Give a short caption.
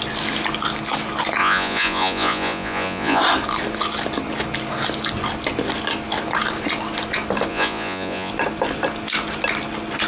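Close-miked eating: chewing and biting mixed with many sharp clicks and clinks of chopsticks and a bamboo skewer against glass and ceramic dishes, over a faint steady hum.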